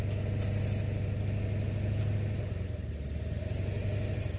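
Tow vehicle's engine running steadily at low speed, pulling a tandem-axle travel trailer forward so its wheels climb onto wooden leveling boards.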